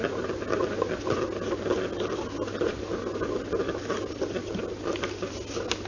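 A plastic draw ball being twisted open by hand and a paper slip pulled out and unrolled: faint, continuous rustling with small clicks and taps, over a low steady hum.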